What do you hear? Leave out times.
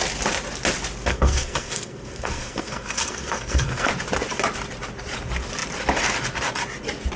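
Hands tearing open a Panini Prizm basketball retail box: crinkling shrink wrap and cardboard being torn and folded back, heard as scattered sharp crackles and rustles.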